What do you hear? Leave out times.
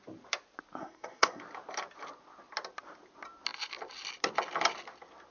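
Irregular metallic clicks and clinks of tools and parts being handled, with a few short scraping rustles.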